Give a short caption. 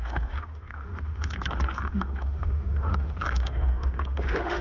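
Wind buffeting a mast-mounted GoPro on a windsurfer, a heavy steady low rumble, with water rushing and splashing against the board and sail.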